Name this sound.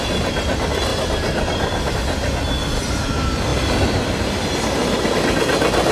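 freight train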